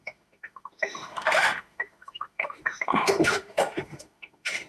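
Hot sunflower oil crackling and sputtering in a frying pan as battered zucchini flowers are lifted out with tongs. The sputters come irregularly, loudest about one and a half seconds in and again around three to four seconds in, with a few sharp clicks.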